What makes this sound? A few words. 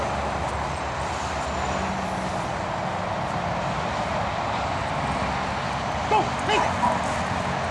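dog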